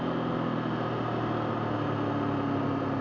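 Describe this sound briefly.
2013 Honda CB500X's parallel-twin engine running as the bike rides a dirt road, with a hiss of wind.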